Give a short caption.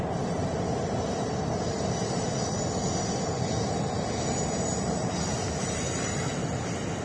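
Amtrak passenger train passing, led by an electric locomotive: a steady rumble of wheels on the rails.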